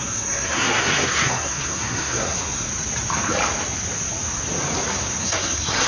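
Kayak paddle strokes: the blades dip and swish through the water three times, about two and a half seconds apart.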